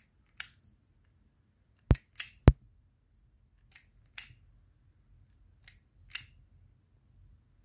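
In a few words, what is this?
BB pistol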